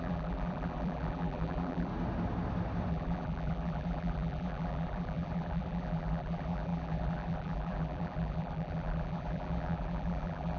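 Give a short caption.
Utah Railway GP38-3 diesel-electric locomotives, with EMD two-stroke diesel engines, idling with a steady low hum.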